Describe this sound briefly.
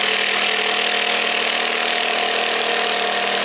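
John Deere garden tractor engine idling steadily while the tractor is hooked to the pulling sled.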